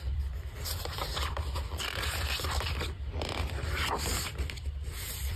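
Paper pages of a picture book being turned and handled: several faint swishes and rustles, with a few light clicks near the end.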